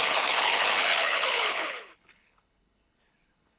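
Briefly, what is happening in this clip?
Electric chainsaw run with no wood in the cut, its motor and chain spinning up when the trigger is pulled.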